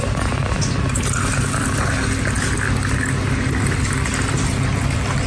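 Clear grain liquor (baijiu) poured from a glass bottle in a thin stream into plastic cups, filling them one after another, over a steady low background hum.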